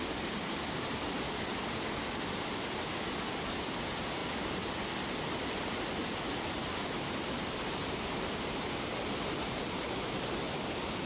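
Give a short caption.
Bypass water released from a hydro dam gushing out of the dam face and crashing into the pool below: a loud, steady rush of water.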